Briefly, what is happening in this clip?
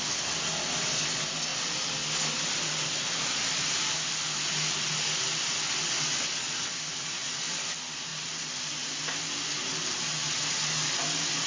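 Pork, chicken and hot dogs sizzling steadily on the plate of a Stone-Ware electric grill, with a low steady hum underneath.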